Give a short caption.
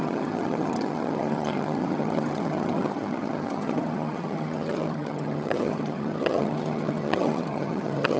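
Penny board's small polyurethane wheels rolling over an asphalt path at cruising speed: a steady, rough rumble with scattered clicks.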